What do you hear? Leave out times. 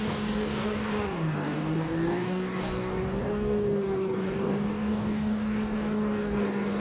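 Sea-Doo RXP-X 300 personal watercraft's supercharged three-cylinder engine running steadily under way.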